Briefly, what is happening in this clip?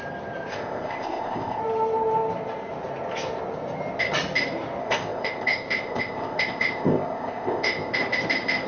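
Wheeled stage flats being rolled and set in place, with knocks and a rolling rumble over a steady background noise.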